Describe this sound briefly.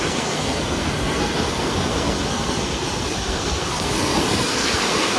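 Ocean surf washing against the shore with wind, a steady, even rush of noise.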